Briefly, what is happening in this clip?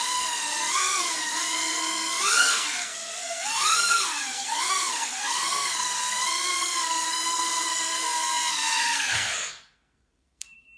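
Small 130 mm quadcopter's motors and propellers whining in a hover.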